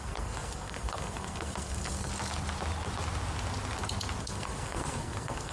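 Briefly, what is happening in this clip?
Raindrops ticking irregularly on a fishing umbrella canopy over a steady patter of rain.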